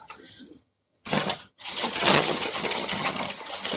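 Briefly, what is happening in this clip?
Packaging rustling and crinkling as items are handled and searched through, in three stretches.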